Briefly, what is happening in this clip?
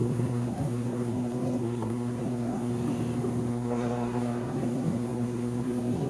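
Steady low hum with faint room noise during a pause in a speech.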